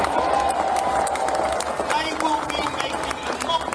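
Outdoor rally crowd clapping and cheering, with scattered shouts among the applause.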